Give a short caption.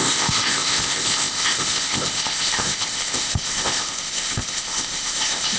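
Sliced onions and green chillies sizzling steadily as they fry lightly in hot oil in a metal pot.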